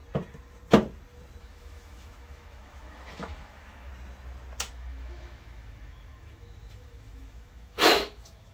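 Scattered clicks and knocks of a Smart car clutch actuator being handled and taken apart on a workbench, with a louder, brief knock about eight seconds in.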